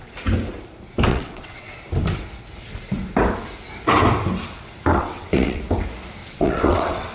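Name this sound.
footsteps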